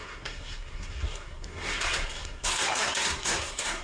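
Rustling and shuffling household noises in several short bursts, the busiest in the second half, over a steady low hum.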